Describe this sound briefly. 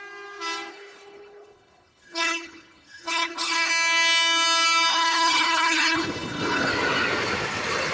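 Intercity Express train's locomotive horn sounding in several blasts.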